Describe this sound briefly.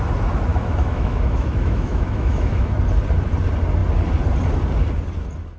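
Steady low rumble of engine, exhaust and road noise inside the cabin of a moving 1979 Chevrolet Impala fitted with a new exhaust.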